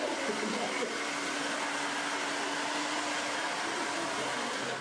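Handheld hair dryer with a concentrator nozzle blowing steadily while thick natural hair is blow-dried and brushed out: a rush of air with a steady hum under it that fades out about three and a half seconds in.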